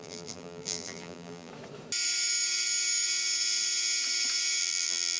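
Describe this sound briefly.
Benchtop milling machine running with a drill bit in the spindle, drilling a hole in aluminium extrusion: a steady motor and gear whine.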